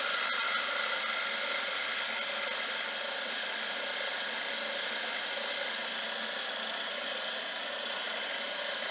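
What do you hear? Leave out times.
Milling machine running.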